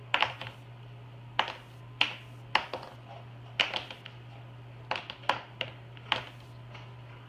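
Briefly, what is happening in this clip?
Plastic Expo dry-erase markers being flipped and landing on a hard, polished tabletop.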